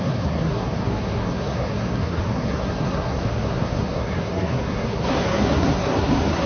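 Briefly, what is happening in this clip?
River water rushing over a low-head dam's weir.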